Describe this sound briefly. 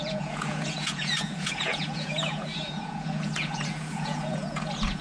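Wild birds calling and chirping in scattered short notes.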